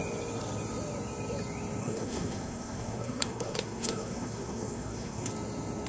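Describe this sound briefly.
Fishing pliers working a topwater lure's hooks free from a traíra's mouth.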